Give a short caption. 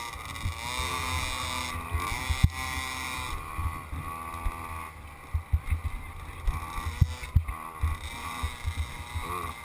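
Small youth dirt bike engine revving up and down as it is ridden hard along a rough trail, with heavy low buffeting and frequent knocks as the bike bounces over bumps.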